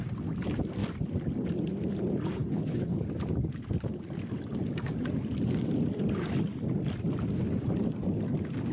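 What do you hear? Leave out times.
Wind buffeting the microphone over a steady low rumble on a small fishing boat, with scattered light ticks and splashes as a three-ply net is hauled in by hand over the boat's side rail.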